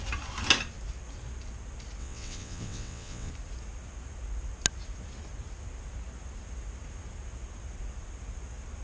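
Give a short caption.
Small tools and objects handled on a workbench.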